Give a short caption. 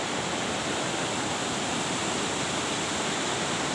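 Steady rushing of a fast, shallow mountain stream tumbling over rocks.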